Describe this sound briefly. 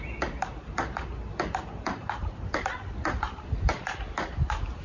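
Table tennis rally.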